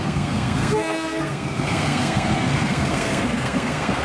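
An Indonesian KAI diesel locomotive hauling passenger coaches runs past with a loud, steady rumble of engine and wheels on the track. It sounds a short horn blast about a second in.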